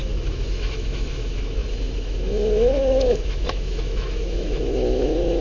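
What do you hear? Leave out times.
A kitten giving two drawn-out, wavering cries.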